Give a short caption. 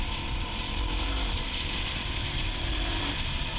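Dual-sport motorcycle engine running steadily under way, with a constant rush of air noise.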